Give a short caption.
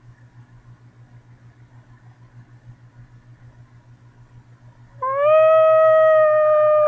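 A man's voice howling like a wolf, high in falsetto.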